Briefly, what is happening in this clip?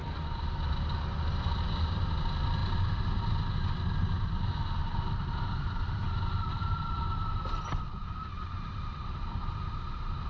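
BMW K1600GTL touring motorcycle's inline-six engine running as the bike rides.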